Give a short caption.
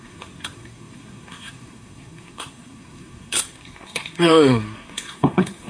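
A man drinking from a glass of water with faint swallowing clicks.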